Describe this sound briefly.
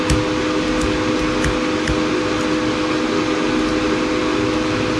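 Glowforge Pro laser cutter's fans running idle, a steady hum with two held tones.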